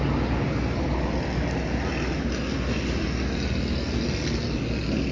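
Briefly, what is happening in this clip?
Steady low drone of an idling truck engine, unchanging throughout.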